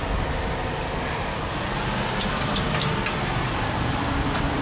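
Semi truck engine idling steadily, a continuous low rumble, with a few light clicks about halfway through.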